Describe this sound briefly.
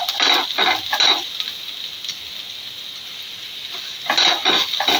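A spatula stirring and scraping sautéing shallots, ginger and mustard and cumin seeds in a hot oiled pan, in many irregular strokes over a steady sizzle.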